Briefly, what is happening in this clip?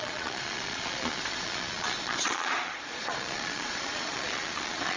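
A pneumatic jerrycan filling machine running with a steady hiss and light clicks.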